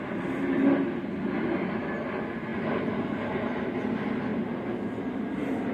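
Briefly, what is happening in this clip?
Jet airliner passing overhead, a steady roar of its engines that slowly fades away.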